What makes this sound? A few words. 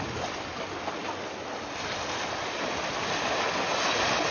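waves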